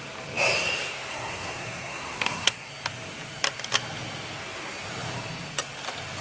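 Scattered sharp clicks and taps over a steady low hiss, with one brief higher-pitched sound about half a second in.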